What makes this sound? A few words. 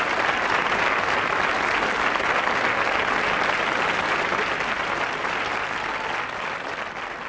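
audience applause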